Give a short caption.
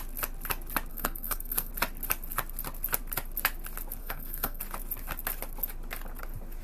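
A deck of tarot cards shuffled by hand.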